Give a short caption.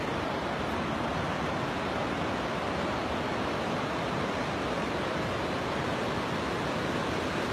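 Steady rushing noise of muddy floodwater pouring across the site, a continuous even wash of water.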